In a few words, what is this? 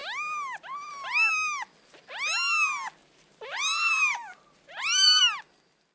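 kitten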